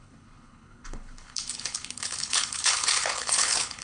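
A trading-card pack's foil wrapper being crinkled and torn open, starting about one and a half seconds in and getting louder. A soft thump comes just before it.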